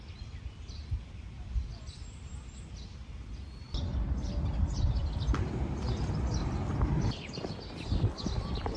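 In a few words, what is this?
bird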